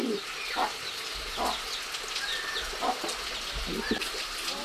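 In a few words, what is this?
dove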